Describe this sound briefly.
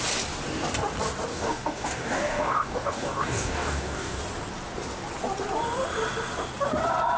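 A chicken clucking in short calls.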